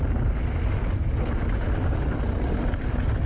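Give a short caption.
Mountain bike riding fast down dirt singletrack, heard as a steady rumble of tyres on dirt mixed with wind rushing over the microphone, with scattered sharp clicks and knocks from rocks and the bike rattling.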